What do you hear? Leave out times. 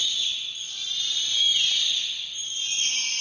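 Bonobos squealing and shrieking at a very high pitch while they wrestle, a continuous shrill chorus that wavers in pitch throughout.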